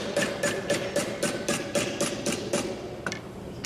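Mallet blows on an aluminium strip clamped in a vise against a wooden former, used to work the strip to shape: about eleven even strikes at about four a second, each with a short metallic ring, then after a pause a few more spaced blows.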